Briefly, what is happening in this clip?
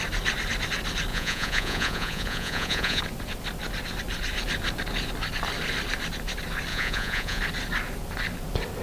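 Wooden craft stick stirring thinned carpenter's wood filler paste in a paper cup, a quiet continuous scraping with many small scrapes against the cup's sides.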